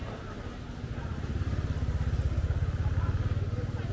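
A small motor scooter passing close by. Its engine grows louder to a peak about two and a half seconds in, then eases off a little.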